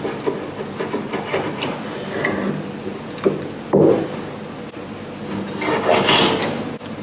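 Kitchen knife cutting a halibut steak on a plastic cutting board as the skin and central bone are cut away. Faint taps and small scrapes, a single sharper knock of the blade on the board about three and a half seconds in, and a longer scraping cut near the end.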